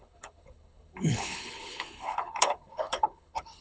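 Light clicks and taps of hands handling the metal roof-rack crossbar and the solar panel's wiring, with a short rustle about a second in and four or five separate sharp clicks in the second half.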